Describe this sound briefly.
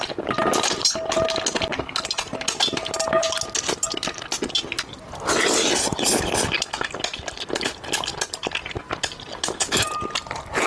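Close-miked eating of braised carp: wet chewing, smacking and sucking at the fish, with several louder slurps spread through. Chopsticks click now and then against a metal bowl.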